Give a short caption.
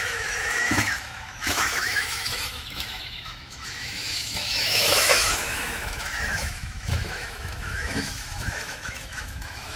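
Team Associated RC10 electric buggy running laps on a dirt track: the motor and six-gear transmission whine through its aluminium chassis, swelling and fading as it accelerates and passes, over the hiss of the tyres on dirt. A few sharp knocks from landings and hits come through along the way.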